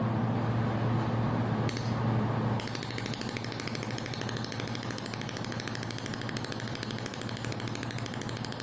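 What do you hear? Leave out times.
400 W mold laser welding machine firing a rapid, even train of laser pulses, each a sharp tick.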